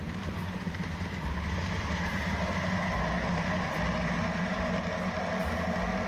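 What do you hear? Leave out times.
Running noise of an N-gauge model train picked up by a camera car riding on it: a steady hum from the locomotive's motor and the rumble of small wheels rolling on the rails.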